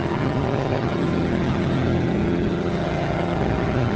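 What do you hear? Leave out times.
Classic car engine heard from inside the cabin, pulling hard from a steady speed.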